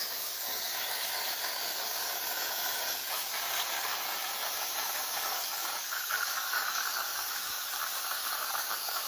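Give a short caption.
Plasma cutter cutting steel plate on a homemade CNC table: the steady, loud hiss of the compressed-air plasma arc.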